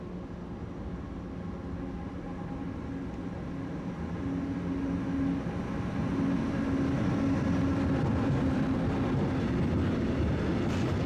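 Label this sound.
freight train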